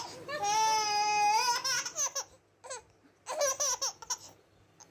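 Baby laughing and squealing: one long high-pitched squeal starting about half a second in, then a few short bursts of laughter.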